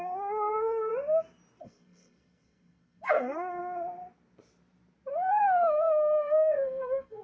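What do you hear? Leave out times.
A dog whining and howling.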